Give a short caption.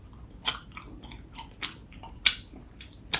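Bubble gum being chewed by two people: an irregular run of wet smacks and clicks, with a handful of louder smacks.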